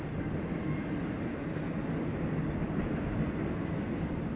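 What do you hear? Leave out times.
Double-stack intermodal freight train's well cars rolling past: a steady rumble of steel wheels on rail, with a few faint clicks.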